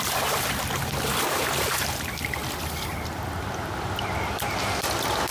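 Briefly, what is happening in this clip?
Shallow rainwater puddle splashing and trickling as a crawling baby's hands slap and paddle the water.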